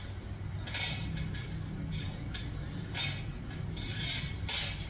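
Metal chain of a dip belt and the hanging weight plate clinking in short, sharp chinks, about six spread unevenly, with each weighted pull-up rep. A steady low hum runs underneath.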